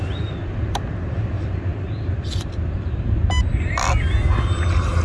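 Wind rumbling on the microphone, with a few faint clicks and brief bird chirps.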